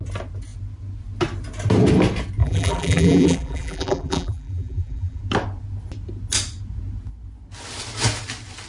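Household handling noises in a small room: scattered clicks and knocks with rustling, the loudest knock about one and a half seconds in, a sharp click past the middle and a short hiss near the end.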